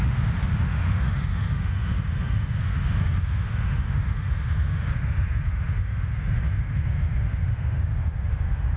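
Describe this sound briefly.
Airbus A300 turbofan engines spooling up for takeoff.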